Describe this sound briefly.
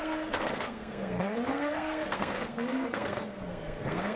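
Turbocharged BMW F30 3 Series engine revved hard and repeatedly through a full straight-piped turbo-back exhaust, about seven or eight quick blips, each rising in pitch and falling back.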